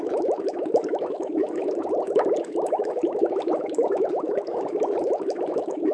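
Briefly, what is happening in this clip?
Aquarium water bubbling steadily: a dense, even stream of small pops and gurgles.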